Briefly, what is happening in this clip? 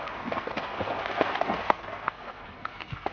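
Dogo Argentinos wading and splashing through a shallow stream, with water sloshing and splashing around their legs.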